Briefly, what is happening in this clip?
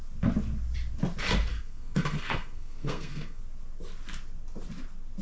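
A run of irregular light knocks and clattering rustles, over a steady low hum.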